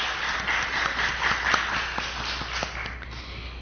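Small audience applauding, a dense patter of hand claps that gradually dies away near the end.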